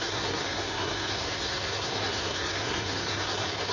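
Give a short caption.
Ghost box (spirit box) sweeping through radio frequencies: a steady hiss of static with a low hum beneath it.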